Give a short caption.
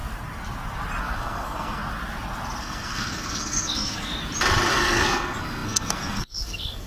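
Northern flicker giving its long call.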